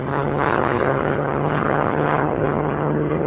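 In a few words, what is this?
fighter jet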